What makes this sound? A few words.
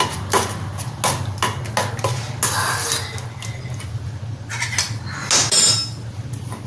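spoon and bowl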